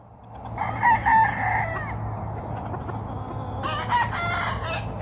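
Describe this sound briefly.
Game roosters crowing, several crows one after another across the yard.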